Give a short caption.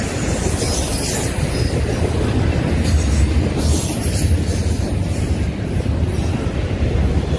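Double-stack intermodal freight cars passing at close range: a steady low rumble of wheels on rail, with high-pitched wheel squeal coming and going.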